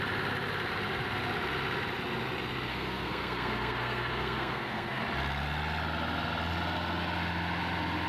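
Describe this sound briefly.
Mahindra tractor's diesel engine running, pulling a sand-laden trailer.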